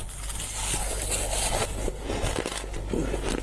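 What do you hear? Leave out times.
Close-miked crunching and chewing of shaved ice, mixed with a metal spoon scraping and scooping through the ice. The crackling and crunching is dense and irregular.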